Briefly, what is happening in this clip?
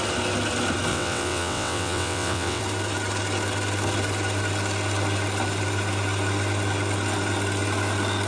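An engine idling steadily, a low even hum that holds the same pitch throughout.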